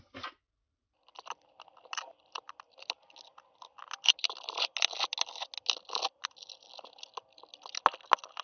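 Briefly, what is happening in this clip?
Adhesive rubber feet being peeled off the plastic base of a projector, and a screwdriver working at the plastic case: irregular crackling, tearing and scraping with many sharp clicks.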